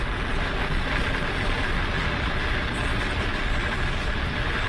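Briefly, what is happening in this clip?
Nissan 300ZX Twin Turbo's V6 running at highway speed, heard from inside the cabin as a steady drone mixed with road and wind noise.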